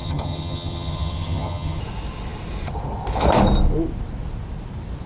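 QuickJack portable lift being lowered under a fuel tank: a steady hiss for about three seconds. Then comes a brief loud sound falling in pitch as the load comes down, the back end dropping quicker than the front.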